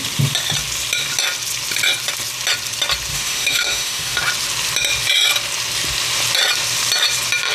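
Grated garlic sizzling in hot vegetable oil in a pot, with many sharp clicks and scrapes of a spoon pushing grated Scotch bonnet pepper off a plate into it. The sizzle grows louder near the end as the pepper lands in the oil.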